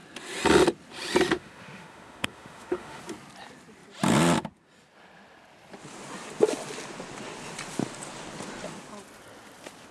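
Cordless drill-driver run in three short bursts, driving screws into plywood nativity figures. Then quieter rustling with a few light knocks as the wooden figures and branches are handled.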